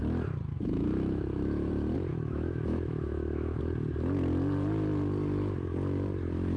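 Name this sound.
dirt bike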